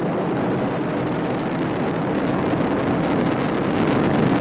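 Atlas V rocket with solid rocket boosters climbing under full thrust: a steady, crackling rumble that grows slightly louder toward the end.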